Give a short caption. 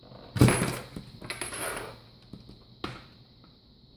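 Plastic display bezel of a Dell E7440 laptop being pried off with a credit card: scattered clicks and short scrapes as its clips pop loose.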